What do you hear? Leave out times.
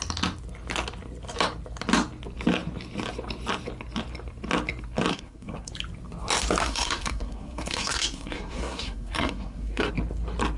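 Close-miked biting and chewing of Magnum ice cream bars: the hard chocolate-chip shell cracks in sharp crunches, with chewing in between.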